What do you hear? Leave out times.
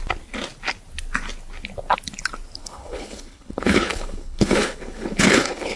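Close-miked eating: a person chewing and crunching pink balls spooned from a bowl of milk, with many sharp, irregular crunches.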